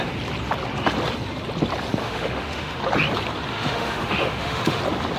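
Kayak paddle strokes: the plastic paddle blades dipping into and pulling through the water, with small splashes and drips about once a second.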